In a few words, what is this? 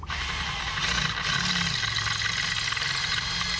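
drill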